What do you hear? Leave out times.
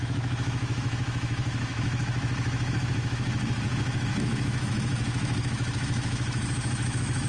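Ducati L-twin motorcycles idling steadily together, no revving, the nearest a 1199 Panigale S with its Superquadro twin.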